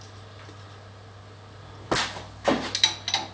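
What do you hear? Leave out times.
Light metallic clicks and clinks of hand work on a milling machine's spindle head, over a faint steady hum.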